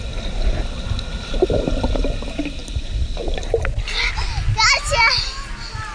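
Muffled underwater rumble of swimming-pool water heard through a submerged action camera. About four seconds in, the sound opens up as the camera is above water and a young child's high-pitched voice rings out over splashing water.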